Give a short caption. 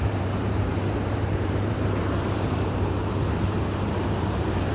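Water rushing past a moving boat on a river, with a steady low hum underneath.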